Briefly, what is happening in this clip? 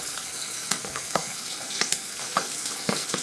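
Two butterflied milkfish (dinaing na bangus) frying in hot oil in a frying pan: a steady sizzle full of quick crackles and pops of spattering oil.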